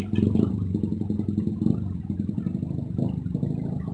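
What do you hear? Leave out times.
Motorcycle exhaust.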